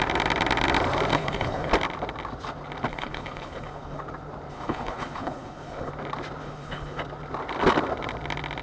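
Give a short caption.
Jeep Wrangler engine running steadily under load as it crawls up a rough dirt trail, with scattered knocks and rattles from the body over bumps.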